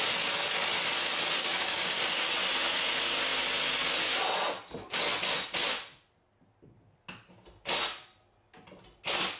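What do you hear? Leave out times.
Cordless drill driving a screw up into the ceiling: a couple of short blips.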